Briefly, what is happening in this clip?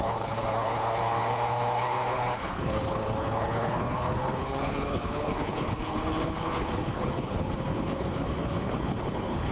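Rotax Max 125 cc two-stroke kart engine at racing speed, heard onboard. Its pitch rises and falls with the throttle.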